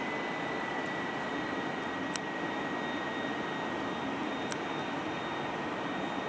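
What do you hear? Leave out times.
Jet engines of a taxiing Airbus A330-200 at low thrust: a steady rush with a faint whine that slowly falls in pitch. A few sharp clicks stand out briefly over it.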